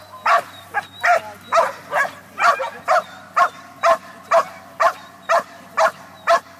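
A nine-month-old Belgian Malinois barking over and over at a steady pace, about two barks a second: guard barking at a decoy in a bite apron during protection training.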